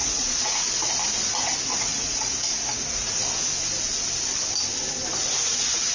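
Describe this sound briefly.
Hot oil sizzling in a flat pan as a wet coconut-coriander paste is tipped in and stirred: a steady high hiss, with a few short taps and scrapes of a metal spatula against the pan.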